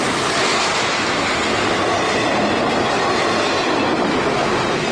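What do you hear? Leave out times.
Intermodal freight cars, double-stack container well cars and trailer-carrying spine cars, rolling past at close range: a loud, steady rush of steel wheels on rail, with a faint high wheel squeal running through much of it.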